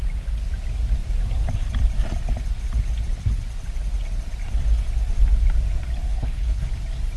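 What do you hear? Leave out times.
Muffled, steady low rumble of water flowing at a small river weir, heard underwater from a camera on the riverbed, with faint scattered ticks.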